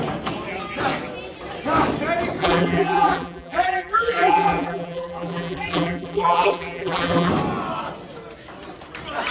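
Pro wrestling ring impacts: strikes and bodies landing on the ring canvas, a sharp slam about every second or so, the loudest about seven seconds in. Spectators shout between the slams.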